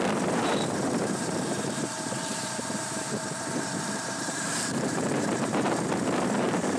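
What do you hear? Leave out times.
Wind rushing over the microphone and the engine of a moving vehicle running steadily along a paved road, a loud continuous rush.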